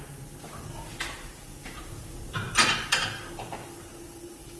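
Steel pipe clamps being tightened by hand on a glued-up end grain board: a few sharp metal clicks and knocks, one about a second in and the loudest pair close together near three seconds in.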